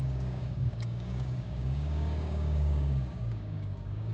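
Dacia Duster II's 1.5 dCi four-cylinder diesel engine pulling under load at low speed as the car climbs a rough, tilting slope. The engine note swells about three seconds in, then eases off.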